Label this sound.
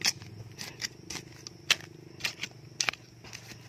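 digging tool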